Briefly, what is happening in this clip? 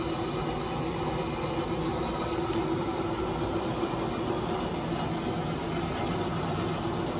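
Factory machinery running with a steady, even drone and hum that never pauses.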